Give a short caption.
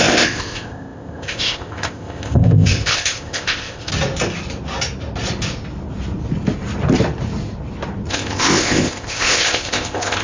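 Kitchen handling sounds: a metal grill tray and mesh rack knocking and clattering on a gas stove, with a few sharp knocks.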